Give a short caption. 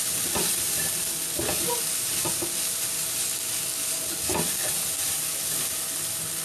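Shredded cabbage, carrots and chicken sizzling in a nonstick pan while a spatula stirs them.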